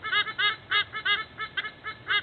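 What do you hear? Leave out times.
White-bellied sea eagle honking.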